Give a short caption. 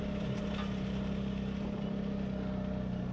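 Offroad vehicle's engine running steadily while driving a rough dirt track, with road noise from the tyres and body, heard from inside the cab.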